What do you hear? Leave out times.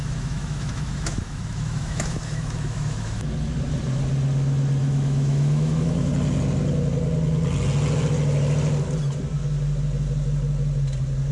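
Jeep SUV engines labouring in low gear up a steep muddy slope.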